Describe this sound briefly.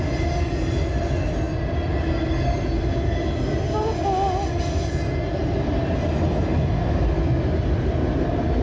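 Autorack freight cars rolling past close by: a steady rumble of steel wheels on rail, with thin, steady squeal tones from the wheels running through it.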